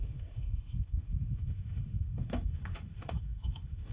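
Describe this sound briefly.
Wind buffeting the microphone.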